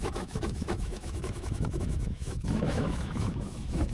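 Scrubbing the dirty hull of a boat clean: rapid back-and-forth rubbing strokes, with a short pause a little past halfway.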